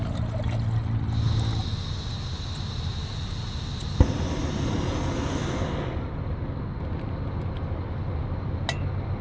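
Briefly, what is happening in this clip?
Water poured from a bottle into a metal camping pot, with a steady hiss. Later come a few sharp clicks and taps as the pot is set on a small canister gas stove.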